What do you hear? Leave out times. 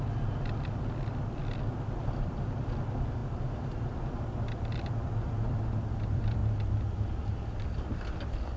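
A car driving at low town speed, heard from inside the cabin: a steady low rumble of engine and road noise.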